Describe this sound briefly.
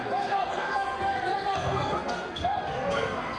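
Live basketball game sound in a gymnasium: a ball bouncing on the court amid a constant hubbub of crowd voices and shouts, echoing in the large hall.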